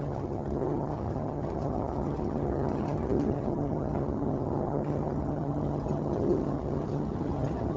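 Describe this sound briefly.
Domestic pigeons cooing, many short coos repeated over and over, above a low steady rumble.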